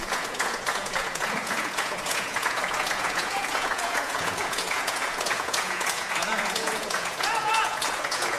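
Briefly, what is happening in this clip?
Audience applauding steadily, many hands clapping together.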